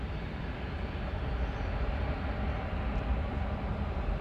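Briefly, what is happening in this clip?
Distant low roar of a Boeing 737-800's CFM56-7B jet engines at reverse thrust during the landing roll, steady and slowly growing louder.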